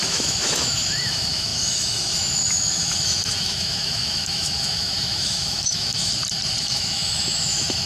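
Steady high-pitched drone of forest insects over a low background rumble, with two sharp clicks about five and a half seconds in.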